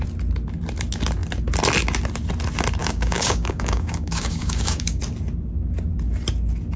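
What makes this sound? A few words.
card pack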